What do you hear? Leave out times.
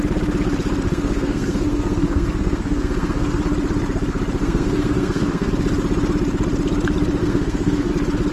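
Small Tohatsu outboard motor running steadily at low trolling speed, its note holding even throughout.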